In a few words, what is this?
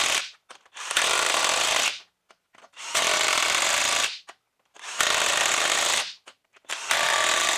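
impact wrench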